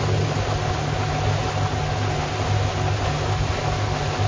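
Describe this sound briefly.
Abra water taxi's engine running steadily underway, a low even hum, with water rushing along the hull.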